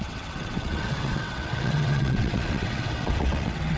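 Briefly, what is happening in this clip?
Small soft-top 4x4's engine driving across a grass field, its pitch climbing and dropping again and again through the gears. It fades as the vehicle moves off and grows louder as it comes back.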